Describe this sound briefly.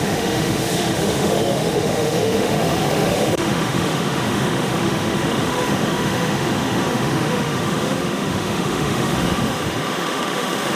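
Sikorsky Seahawk helicopter's twin turboshaft engines running on the ground, a steady turbine whine over a rumble.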